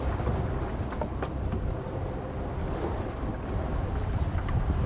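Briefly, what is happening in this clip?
Fishing boat's engine idling with a steady low rumble, with wind on the microphone and the sea washing around the hull.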